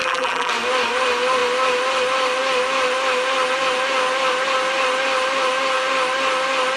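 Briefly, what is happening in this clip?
A NutriBullet blender's motor blends kale and water into a puree. After a few clicks.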